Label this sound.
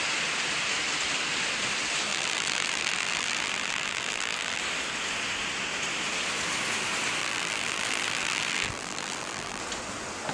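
rain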